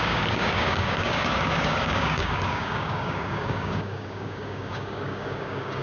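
OO gauge Class 143 Pacer model train running on the layout: a steady motor hum with irregular clicks of its wheels over rail joints and pointwork. It is loudest over the first few seconds as the unit passes close by, then quieter from about four seconds in.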